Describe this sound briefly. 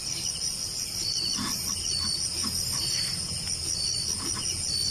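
Night insects calling steadily.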